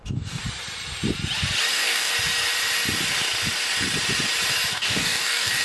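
Cordless drill spinning a bit wrapped in 150-grit sandpaper inside a plastic rigging fitting, sanding out its fiberglass collar to enlarge the half-inch bore so the pin fits. It runs lighter at first, then steady at full speed from about one and a half seconds in.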